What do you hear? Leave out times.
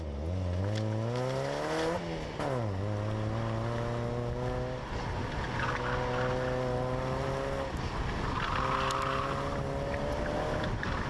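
1992 Mazda Miata's four-cylinder engine at full effort through an autocross run, its pitch climbing and dropping again and again as the driver accelerates, lifts and shifts. Short bursts of tyre squeal come from the R888 tyres in several corners.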